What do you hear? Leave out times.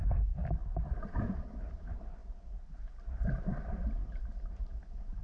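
Muffled underwater noise of a diver moving through the sea.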